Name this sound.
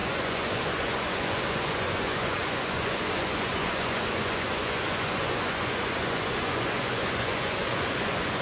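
waterfall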